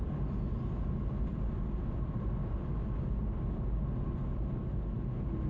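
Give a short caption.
Steady tyre and engine noise inside a car's cabin while it drives along a motorway. The noise is even and heaviest in the low end, with a faint steady hum above it.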